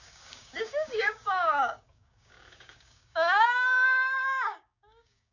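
A young woman's gagging, wordless vocal noises with a falling pitch as she spits a mouthful of chewed marshmallows into a plastic bag, then one long, high held cry about three seconds in.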